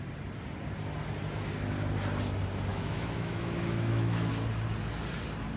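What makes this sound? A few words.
vehicle engine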